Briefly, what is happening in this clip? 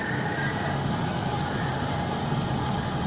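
Steady ambient background noise with no clear tones.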